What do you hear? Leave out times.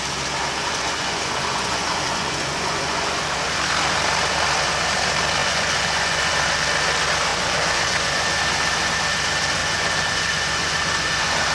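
Noorduyn Norseman's Pratt & Whitney Wasp radial engine running at low ground power, heard from inside the cabin.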